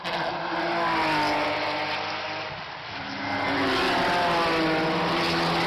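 Several touring race cars passing close one after another at full racing speed. A first engine note comes in suddenly and falls in pitch, then a second wave of several engines builds about three and a half seconds in and stays loud.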